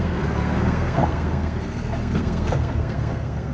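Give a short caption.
John Deere tractor's diesel engine running steadily as it drives close past with a Teagle Tomahawk straw blower in tow, slowly growing quieter as it moves off. A few light knocks from the machine are heard along the way.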